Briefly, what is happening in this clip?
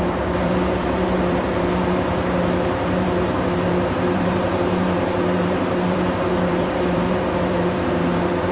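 NJ Transit ALP-45DP dual-mode locomotive standing with its diesel engines running, a loud, steady hum with a few steady tones.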